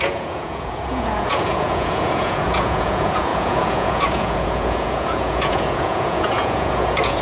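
A metal ladle scooping powder from a plastic sack into a plastic bowl, giving a few light clicks about a second or so apart, over a steady rushing noise.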